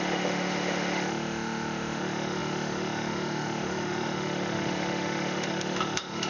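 Small engine of a hydraulic rescue-tool power unit running steadily under load, feeding the hose-connected hydraulic cutter as its jaws close on a rusty metal pipe. A few sharp clicks come near the end.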